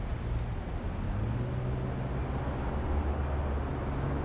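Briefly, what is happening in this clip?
Steady road and wind rumble from a car driving in city traffic.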